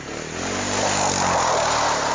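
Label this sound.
ATV engine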